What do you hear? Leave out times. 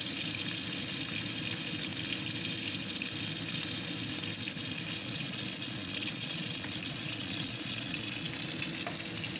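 Steak sizzling in hot fat in a frying pan, a steady frying hiss throughout.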